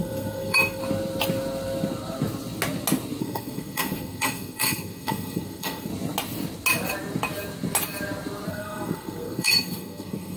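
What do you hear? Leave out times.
Metal spoon clinking and scraping against mixing bowls as flour is spooned from one bowl into another: about a dozen irregular sharp clinks.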